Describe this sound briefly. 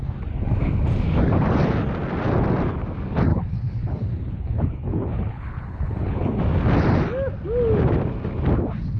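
Wind rushing over the camera microphone of a paraglider pilot in flight, loud and gusting in uneven surges.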